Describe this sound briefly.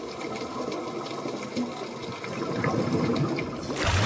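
Water heard from under the surface: a quiet, even wash.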